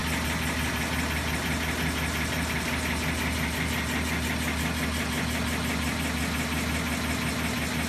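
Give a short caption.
Sisma BKF/XL laser chain-making machine running steadily, its mechanism cycling rapidly at 330 cycles per minute.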